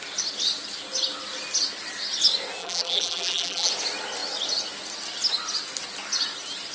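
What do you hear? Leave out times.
Many small birds chirping at once: a dense, continuous chatter of short, high chirps.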